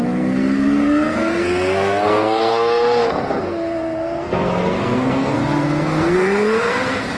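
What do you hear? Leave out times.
Ferrari sports-car engines accelerating hard, the pitch climbing in long sweeps and dropping back at each gear change, again and again.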